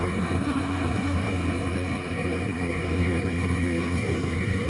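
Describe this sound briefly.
Jet Provost Mk5's Rolls-Royce Viper turbojet and the airflow over the canopy, heard from inside the cockpit in aerobatic flight.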